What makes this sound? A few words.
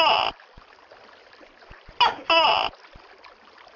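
gecko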